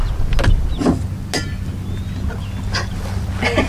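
A few sharp clicks and knocks from a truck camper's storage compartment being handled, over a low rumble at first; the sharpest knock comes about one and a half seconds in.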